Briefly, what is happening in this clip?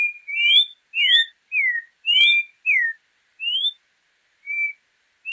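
Orange-backed troupial (João-pinto) singing: a long series of loud, clear whistled notes, rising slurs alternating with short level notes, delivered in quick phrases with a couple of brief pauses.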